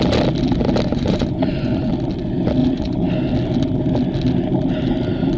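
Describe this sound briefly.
Steady hum and rumble of a road bicycle climbing slowly, tyres and drivetrain heard through a handlebar-mounted camera.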